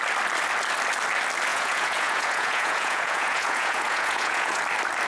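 A large audience applauding, a dense steady clatter of many hands clapping.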